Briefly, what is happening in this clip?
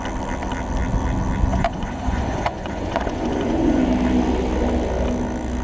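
Riding noise of a Stromer ST2 electric bike on pavement, heard from a camera mounted on the bike: a steady rumble of wind and tyres on the road, with a few sharp knocks from the bike going over bumps.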